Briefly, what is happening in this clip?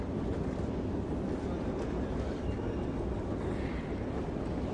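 Metro escalator running: a steady low mechanical rumble with faint scattered clicks.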